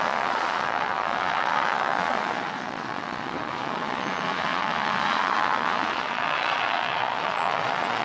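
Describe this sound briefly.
Busy highway traffic.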